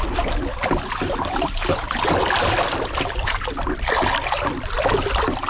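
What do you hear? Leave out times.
Kayak paddle strokes splashing and water sloshing along the kayak's hull, with a low rumble of wind on the microphone.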